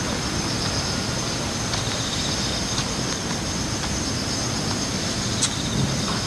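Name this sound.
insects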